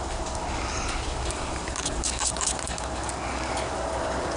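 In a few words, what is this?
paintbrush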